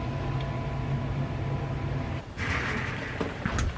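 Rustling and handling noise from a moving, hand-held camera over a low rumble, with a few sharp clicks late on.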